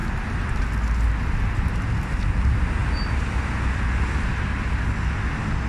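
Steady city traffic noise: a low rumble under an even hiss, with no single vehicle standing out.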